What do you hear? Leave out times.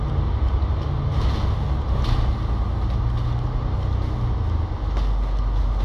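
Double-decker bus's Cummins L9 six-cylinder diesel engine heard from inside on the upper deck as the bus pulls away from a junction.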